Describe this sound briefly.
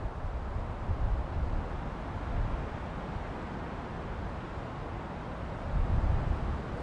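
Steady outdoor hiss with low, gusty rumbles of wind on the microphone now and then.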